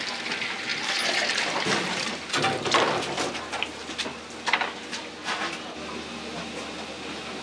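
Commercial kitchen at work: a steady machine hum under a noisy haze, with scattered knocks and clatter of cookware and dishes.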